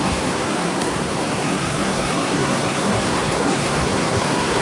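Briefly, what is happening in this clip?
Mountain stream rushing over rocks, a steady even rush of water.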